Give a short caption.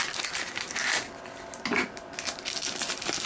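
A small clear plastic bag and its wrapping crinkling and rustling as they are opened and handled, in two long spells with scattered crackles between.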